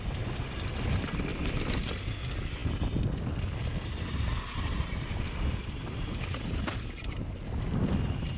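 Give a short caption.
Wind buffeting an action camera's microphone and knobby tyres rumbling over a dirt trail as a mountain bike rides downhill, with the bike rattling over bumps.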